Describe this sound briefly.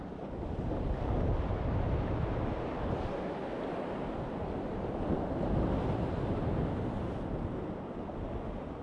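Sea waves washing and breaking against the concrete blocks of a seawall, with wind buffeting the microphone.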